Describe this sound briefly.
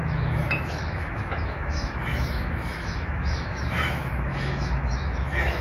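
Birds chirping in the background over a low steady hum.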